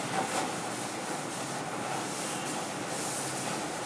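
Board duster rubbing across a chalkboard, a few wiping strokes over a steady background hiss.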